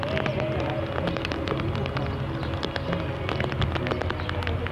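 Light rain: scattered drops tapping irregularly close by, over a steady low hum.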